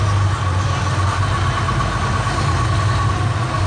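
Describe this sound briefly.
River shuttle boat's engine running with a steady low hum.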